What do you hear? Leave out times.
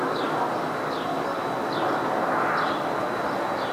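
Outdoor ambience.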